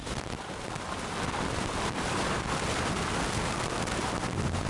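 Steady wind and water noise with scattered crackles throughout.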